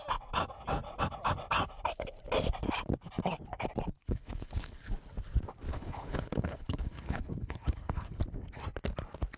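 Labrador panting hard with a GoPro camera held in its mouth, the breathing very close to the microphone. Many clicks and knocks come from the camera being jostled in its jaws and brushed through grass.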